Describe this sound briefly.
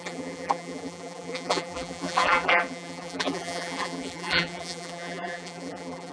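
Metal parts of an Evanix Conquest air rifle's receiver being handled, giving a scattered series of sharp metallic clicks and clinks.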